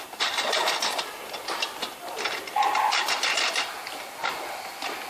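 Small metal clicks and clinks in short runs as nuts and a threaded adjustable leg are fitted and turned by hand on a shower tray's metal support frame, with one sharper click about four and a half seconds in.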